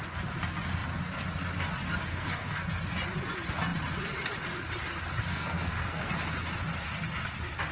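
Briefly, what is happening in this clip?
Two farm tractors' diesel engines running steadily under load while towing cultivating implements across loose soil, with a low hum that grows louder as they draw near.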